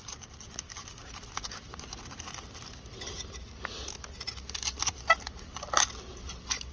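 Serrated hand digger cutting into dry soil and leaf litter: faint scraping and crunching with many small clicks, and a few sharper snaps about four and a half and five and a half seconds in.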